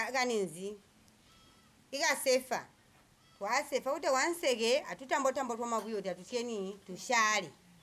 Lwiindi Ground, Sinazongwe, Zambia - how to make Saccaranda Drink...
Bina Annet tells us how to produce “Saccaranda Drink” which contains Moringa and lots of sugar ...